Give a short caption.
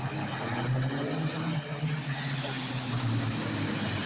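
Classic cars driving slowly past one after another on a wet road, their engines running at low revs and swelling as each one goes by, over a steady hiss of tyres on wet asphalt.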